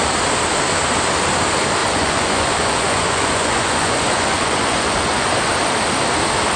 投68鄉道, 埔里鎮桃米里 - Sound of streams and insects
Stream, Sound of insects, Traffic Sound
Zoom H2n MS+XY